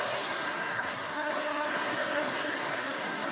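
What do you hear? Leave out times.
Hoover Elite 350 upright vacuum, fitted with a 7-blade fan and a dual-row bristle brush roll, running steadily while pushed back and forth over carpet: a steady rush of air with a steady whine over it.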